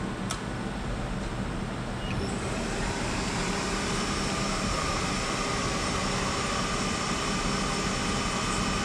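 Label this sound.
milling machine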